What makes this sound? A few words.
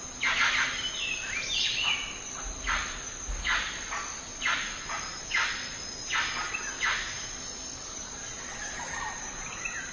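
birds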